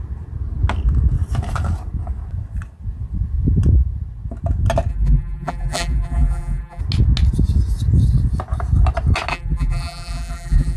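Miniature plastic toy pieces being handled and set down on a hard countertop: a scattered series of sharp clicks and taps over a steady low rumble.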